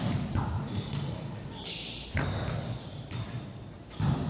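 A volleyball being played, hit sharply about four times, each slap echoing through a large indoor sports hall.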